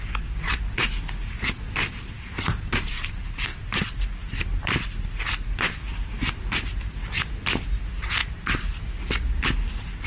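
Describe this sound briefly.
A tarot deck being shuffled by hand.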